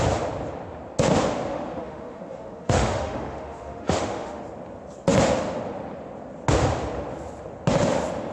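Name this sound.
fireworks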